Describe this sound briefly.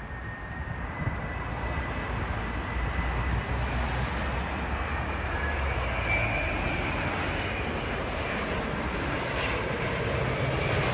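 Jet engines of a Boeing 787 airliner passing low, a steady rushing rumble with a faint whine.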